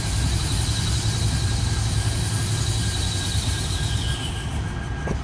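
GE Dash 9-40C and EMD SD60E diesel locomotives running light past at low speed, their engines giving a steady low rumble. Over it runs a thin, high, steady wheel squeal from the yard track, which drops slightly in pitch about four seconds in.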